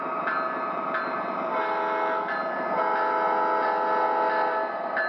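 O-gauge model diesel locomotives running on three-rail track, with the onboard sound system sounding a multi-note diesel horn: a short blast about a second in, then a longer one. A locomotive bell dings about every two-thirds of a second before and after the horn.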